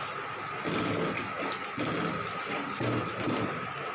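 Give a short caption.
Onions, garlic-ginger and green chilli sizzling in hot oil in a steel pan.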